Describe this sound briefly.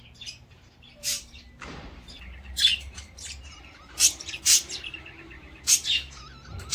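Budgerigars chirping.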